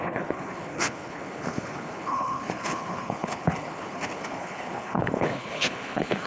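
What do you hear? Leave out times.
Steady rain falling, an even hiss.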